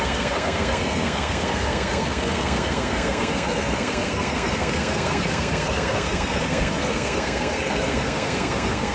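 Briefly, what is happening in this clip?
Steady flowing water, like a stream, running evenly throughout.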